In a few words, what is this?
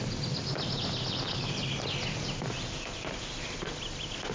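footsteps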